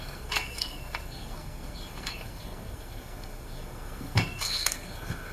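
Light metallic clicks and clinks as a Stihl MS 290 chainsaw's cylinder and piston are handled and worked together, with a dull knock about four and a half seconds in as the cylinder is set down on the table.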